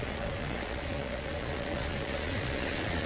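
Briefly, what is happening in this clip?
Heavy rain pouring, picked up by a Ring doorbell camera's microphone as a steady, even hiss, with a faint steady tone underneath.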